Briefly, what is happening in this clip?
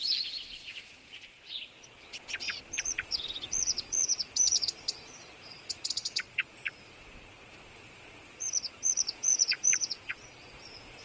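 Songbirds singing in woodland.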